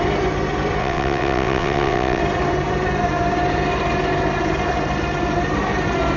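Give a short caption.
Chainsaw engine running steadily, its pitch wavering slightly.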